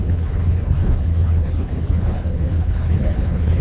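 Steady low rumble of a bus engine running, with faint voices in the background.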